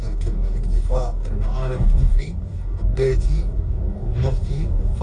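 Steady low rumble of a car heard from inside its cabin, with a woman's voice talking over it in short phrases.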